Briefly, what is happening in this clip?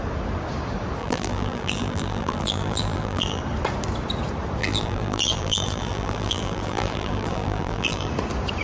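Tennis rally on an outdoor hard court.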